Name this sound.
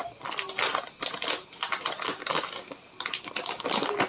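plastic bag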